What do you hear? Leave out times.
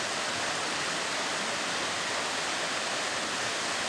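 Waterfall cascading down tiered rock ledges into a rocky stream: a steady, even rush of falling water.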